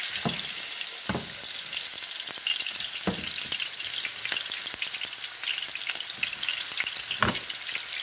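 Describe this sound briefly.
Raw meatballs sizzling in hot cooking oil in a frying pan, a steady dense crackle.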